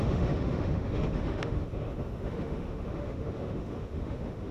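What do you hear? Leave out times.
Wind buffeting the microphone of a camera on a moving road bicycle: a steady, dull rumble, broken by a few brief knocks.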